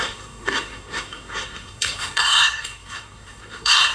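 Crunchy chewing of fresh vegetables, then a metal spoon scraping and clinking against the plate while scooping laab. There are two louder scrapes, about two seconds in and near the end.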